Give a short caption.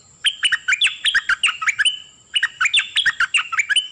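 Stripe-throated bulbul singing.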